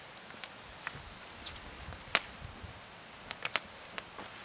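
Small twig fire crackling, with scattered sharp pops: one loudest about two seconds in and a quick run of three a little later.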